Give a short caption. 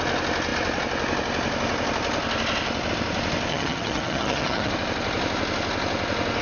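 Wheeled excavator's diesel engine running steadily as the machine digs and swings soil into a dump truck, a dense, even engine clatter, with a few short knocks later on.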